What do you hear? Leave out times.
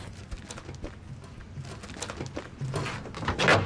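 Scattered knocks, scuffs and clatters.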